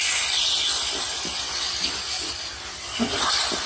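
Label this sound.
sizzling food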